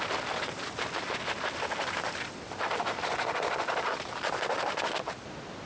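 Snow being swept by hand off the spruce-bough roof of a bushcraft shelter: dense rustling and crackling of needles and falling snow in two bouts, the second louder. The sound stops abruptly about five seconds in, leaving a steady soft hiss.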